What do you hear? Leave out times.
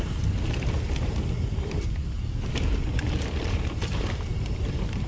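Mountain bike descending a rough trail: steady low rumble of wind buffeting a helmet-camera microphone and tyres rolling over dirt, with scattered clicks and knocks from the bike rattling over bumps.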